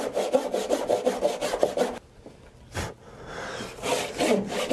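Brass-backed hand saw cutting down through a thick stack of oak boards in quick, even rasping strokes. The sawing stops about two seconds in, there is a single knock, and softer strokes start again near the end.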